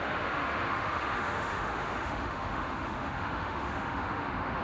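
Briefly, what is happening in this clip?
Steady road traffic noise, with a folded damp towel being rubbed hard over a van's side window glass to scrub off hard-water spots.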